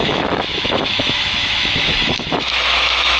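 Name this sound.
truck engine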